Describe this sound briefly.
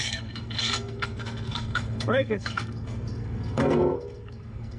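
Small metal scrap being handled by hand: scattered clinks and knocks of metal parts, with a few sharper clanks, over a steady low mechanical hum.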